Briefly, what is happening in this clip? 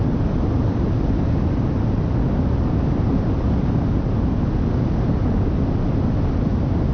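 Steady drone of a light aircraft's engines and airflow in cruise flight, deep-pitched and unchanging.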